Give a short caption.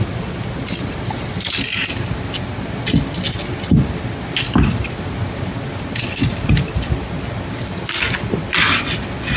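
Small bell on a feather wand cat toy jingling in about a dozen short bursts as the toy is swung and batted by a cat.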